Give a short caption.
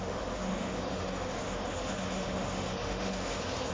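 A small motorboat's engine running steadily under way, its even hum mixed with a steady rush of water and wind noise.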